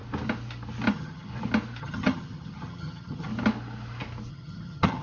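Sewer inspection camera's push cable being fed down the line: a series of sharp knocks and clicks, roughly one every half second to second, over a steady low hum.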